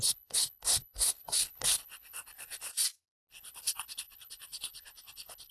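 Nail file sanding the surface of a fingernail in even back-and-forth strokes, about three a second, to smooth a rough surface. After a short pause near the middle, a sponge buffer takes over with faster, quieter strokes.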